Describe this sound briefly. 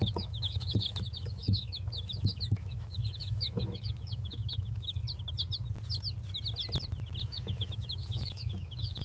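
A brood of baby Aseel chicks peeping continuously, many short, high, falling calls overlapping.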